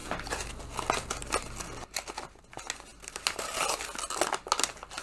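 Paper packaging being unwrapped by hand: irregular crinkling, rustling and tearing with scattered sharp crackles.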